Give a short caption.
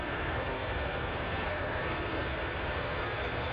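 Airplane engines running loud and steady on a landing approach.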